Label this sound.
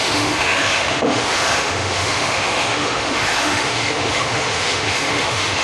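frying food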